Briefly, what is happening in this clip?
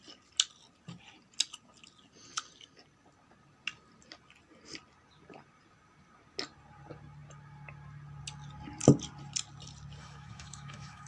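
Close-miked eating: chewing a mouthful of rice and vegetables.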